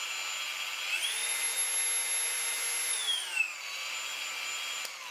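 Hikoki G3613DE 36-volt brushless cordless angle grinder running unloaded at reduced idle speed under its automatic speed control, a steady whine. About a second in it speeds up to a higher pitch, holds for about two seconds, then drops back to idle, and near the end the pitch falls away as the motor winds down.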